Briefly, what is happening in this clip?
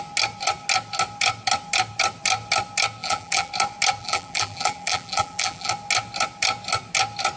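Old mechanical clock ticking at a steady, even pace, each tick with a slight metallic ring.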